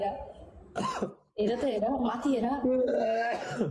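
A person's voice vocalising in long drawn-out stretches with gliding pitch, the longest running from about one and a half seconds in to near the end. No words were recognised in it.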